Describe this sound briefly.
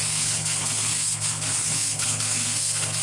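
Loud, steady hiss with a low hum underneath, most likely the stove burner under a pot of cooking dal.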